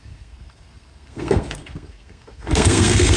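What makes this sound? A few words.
ATV engine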